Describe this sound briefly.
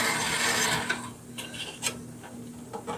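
Craftsman 10-inch three-wheel bandsaw turned by hand while the blade is checked after tensioning.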